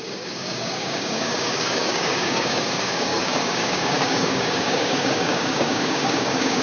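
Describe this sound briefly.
Model railway train running on the layout: the electric motor of a model diesel locomotive whirring and wagon wheels clattering along the track.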